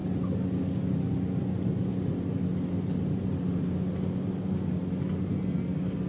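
A steady low mechanical hum with a few held low pitches, unchanging throughout, with a few faint clicks on top.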